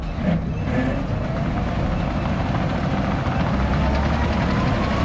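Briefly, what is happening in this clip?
John Deere combine harvester running under load while harvesting black beans, a dense steady mechanical noise of engine and threshing machinery.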